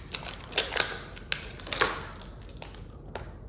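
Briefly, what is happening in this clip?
Plastic wrapping on a Mini Brands toy capsule being torn and crinkled with the teeth.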